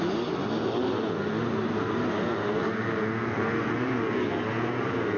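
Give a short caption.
Sidecar motocross outfits' engines revving hard, the pitch rising and falling with the throttle.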